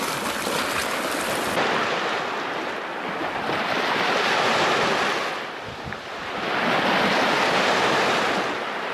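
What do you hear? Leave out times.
Lake waves washing up on a sand and pebble shore, a continuous wash of surf.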